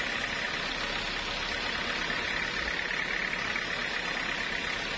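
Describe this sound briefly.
Band sawmill blade cutting lengthwise through a large block of teak, a steady machine whine with a strong high hiss.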